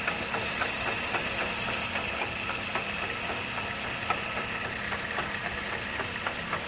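Dodge Caliber engine idling, with a sharp, irregular click-clack several times a second over the steady running. The clicking is taken to be a front CV axle, with some doubt.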